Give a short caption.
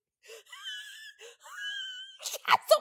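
A person's voice making two long, very high-pitched, wavering wailing sounds.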